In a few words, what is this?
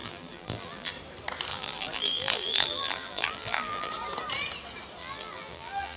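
whistle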